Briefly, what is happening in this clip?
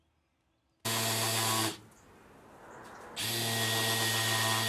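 Power drill running in two bursts.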